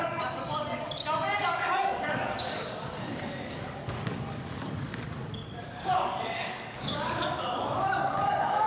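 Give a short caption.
Basketball game sounds in a large indoor hall: a ball bouncing on the court now and then, under players' and spectators' voices calling out.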